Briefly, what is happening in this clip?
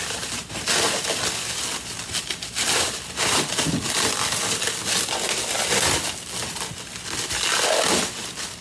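Clear plastic bag crinkling and rustling in irregular bursts as a coiled vacuum hose is pulled and worked out of it.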